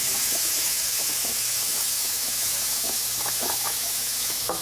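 Sliced leeks and shallot sizzling in hot butter in a stainless steel skillet, a steady hiss, while a wooden spatula stirs them with light scraping clicks. A sharper knock of the spatula on the pan comes near the end.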